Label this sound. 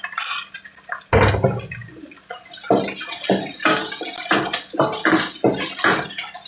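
wok stirring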